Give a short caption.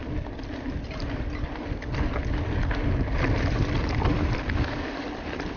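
Mountain bike riding down dirt singletrack: wind buffeting the helmet camera's microphone over knobby tyres rolling on dirt, with frequent clicks and rattles from the bike over bumps.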